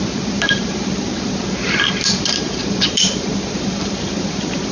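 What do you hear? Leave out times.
Scattered sharp clicks and taps of a lovebird's beak and a plastic bottle cap against a glass water bowl and stone countertop.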